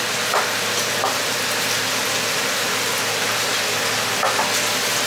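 Steady hiss of a working commercial kitchen, with a few faint knife taps as food is cut by hand.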